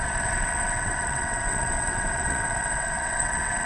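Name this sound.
RC car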